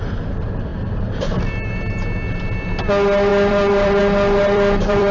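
Big-rig air horn blowing one long steady blast from about three seconds in, over the rumble of the moving truck. It is a warning to clear the road from a loaded truck whose brakes have failed.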